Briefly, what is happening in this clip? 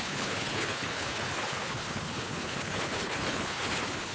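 Small sea waves breaking and washing up onto a sandy beach.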